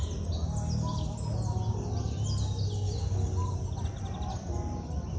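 Many small birds chirping from the shoreline trees, a dense run of short, quick calls that sweep downward, over a steady low rumble of wind on the microphone.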